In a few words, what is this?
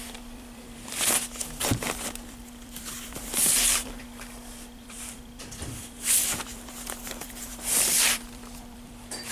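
record sleeves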